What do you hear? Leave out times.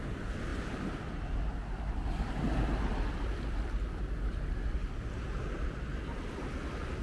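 Small sea waves breaking and washing up a sandy beach.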